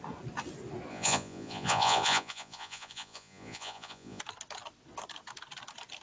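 Typing on a computer keyboard, entering a line of text. A few louder keystrokes come about one to two seconds in, then a run of quick, faint key taps.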